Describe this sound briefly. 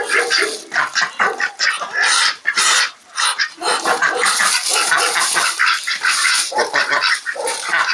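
A flock of domestic ducks quacking in a busy, continuous chorus of rapid overlapping calls, excited by being hand-fed.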